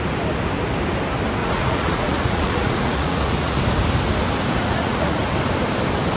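Steady roar of the 83-metre Montmorency Falls, a constant rushing noise with no let-up; its hiss grows a little brighter about two seconds in.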